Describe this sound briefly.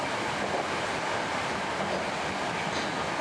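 Moscow metro 81-765/766/767 train running at speed, heard from inside the passenger car: a steady rumble of wheels on rails.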